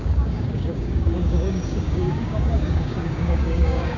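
Street ambience: a constant low rumble with indistinct voices of people nearby.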